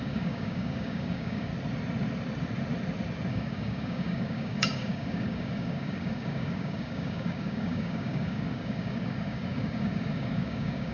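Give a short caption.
Steady low hum with four short, sharp clinks spread through it.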